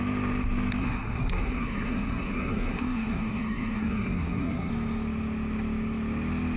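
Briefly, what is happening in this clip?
Can-Am Renegade 800 ATV's V-twin engine running at trail speed, its pitch easing off and picking up again several times as the throttle changes.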